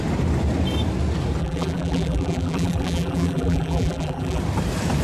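Freight train of flatcars carrying tank containers rolling past close by: a steady low rumble with repeated clacks of the wheels over the rail joints.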